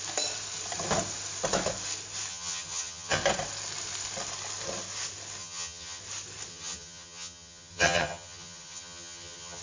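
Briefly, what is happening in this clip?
Diced asparagus and leek sizzling in a nonstick frying pan while a utensil stirs and scrapes through them.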